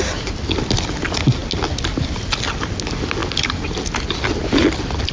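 Mouth-close chewing of singju, a crunchy salad of shredded raw vegetables eaten with cabbage leaves: irregular crunches and wet clicks.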